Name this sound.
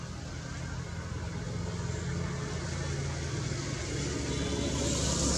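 vehicle engine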